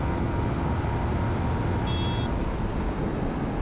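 Steady wind rush over the microphone with the Yamaha MT-15's 155 cc single-cylinder engine running at high revs in sixth gear, at about 130 km/h. A brief high tone sounds about halfway through.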